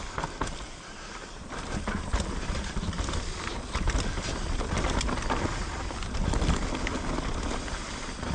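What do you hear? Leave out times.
Mountain bike riding down a dirt trail: tyres rolling over the ground with a steady rumble, and the bike knocking and rattling over bumps, swelling louder and easing off as the trail changes.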